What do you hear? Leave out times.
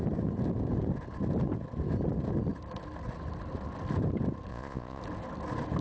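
Wind buffeting and road rumble on a bicycle-mounted camera while riding.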